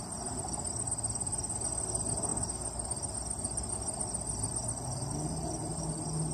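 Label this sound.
insects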